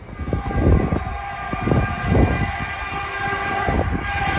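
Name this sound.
train horn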